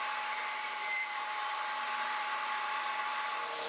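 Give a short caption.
A table saw running with a steady motor hum and cutting wood.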